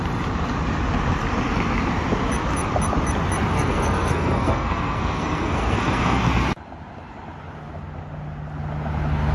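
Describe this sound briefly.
Steady road traffic noise from cars passing on a city street below.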